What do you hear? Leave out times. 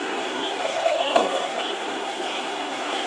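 Castle Castings dual-tone air-raid siren in its long wind-down after switch-off.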